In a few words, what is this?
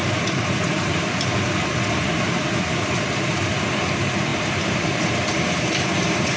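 extractor fan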